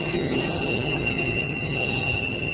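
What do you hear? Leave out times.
Norfolk Southern double-stack intermodal freight cars rolling past with a loud rumble of wheels on rail and a high, steady squeal from the wheels.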